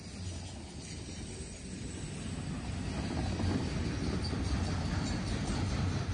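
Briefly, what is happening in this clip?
Freight train of loaded flatcars rolling steadily past, wheels rumbling on the rails.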